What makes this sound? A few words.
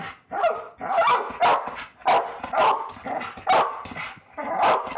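dog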